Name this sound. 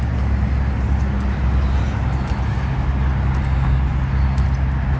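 footsteps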